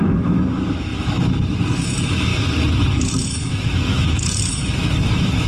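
A loud, low rumbling noise with a few faint, high shimmering swells. Near the end a single bell-like chime note rings out.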